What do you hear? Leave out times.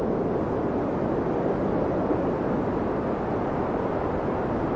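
Strong windstorm: a steady low rushing of wind that swells and eases slightly, with a faint wavering howl.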